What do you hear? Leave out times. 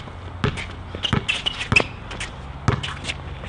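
Basketball dribbled on an outdoor hard court.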